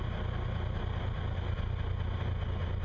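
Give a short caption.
Beam trawler's engine running steadily underway, a constant low drone.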